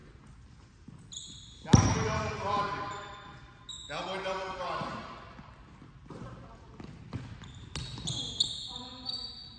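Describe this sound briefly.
Basketball bouncing on a hardwood gym floor, echoing in a large hall.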